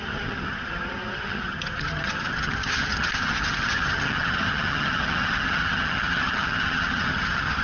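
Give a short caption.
Car engine running with its pitch wavering, soon covered by a loud, steady rush of wind and snow on the car's outside-mounted camera.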